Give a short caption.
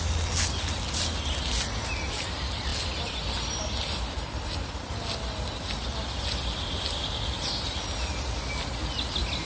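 Park ambience: small birds chirping and calling over a steady low rumble.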